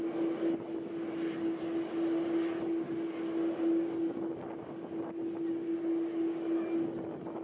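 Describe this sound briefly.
Airbus A330-300 airliner's turbine whine during pushback: a steady droning tone over a broad rushing hiss.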